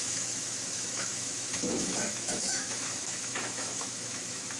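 Freshly washed Hokkien noodles sizzling in a hot wok on a gas burner, with a metal wok spatula scraping and clanking against the pan as they are tossed. The clanks come a few times, loudest about two seconds in.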